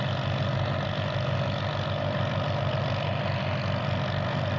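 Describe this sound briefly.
Farmall 400 and Farmall M tandem tractor, its two four-cylinder engines running steadily under load while pulling a plow.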